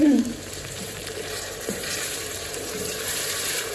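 Chopped tomatoes, green chillies and golden-fried onions sizzling in hot oil in a steel pot, stirred with a wooden spoon. The hiss grows stronger over the last two seconds, with one light knock about two seconds in.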